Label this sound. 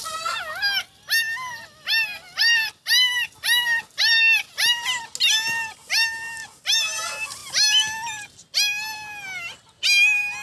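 puppy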